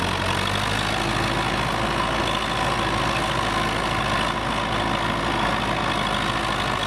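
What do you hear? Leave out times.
Belarus MTZ-82 tractor's four-cylinder diesel engine running steadily while the tractor works, pulling a plough through frozen, snow-covered ground.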